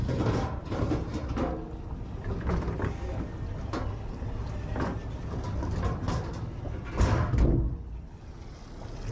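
Dishes and kitchenware clattering at a commercial dish-washing station, with many sharp knocks and clinks over a steady low hum and a louder clatter about seven seconds in.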